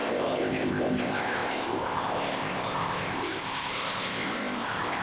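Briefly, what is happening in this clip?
Off-road 4x4 engines revving hard while churning through a mud pit, the pitch rising, holding and falling several times as the throttle is worked.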